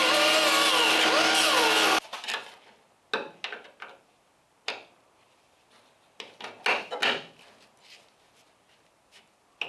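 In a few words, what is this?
grinder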